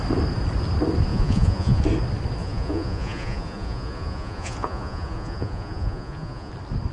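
Crickets trilling in one steady high-pitched note at night, over a low background rumble, with a few faint knocks and a single sharp click about four and a half seconds in.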